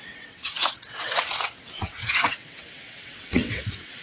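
Footsteps crunching through dry leaves and dirt: several short crisp crunches, one after another, as someone walks.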